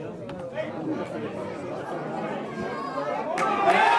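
Football spectators chatter at the sideline, then near the end a sudden loud burst of crowd shouting and cheering breaks out.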